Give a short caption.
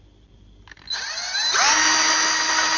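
Cordless drill drilling a hole through a piece of PVC pipe.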